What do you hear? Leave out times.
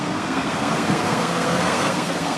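Road traffic.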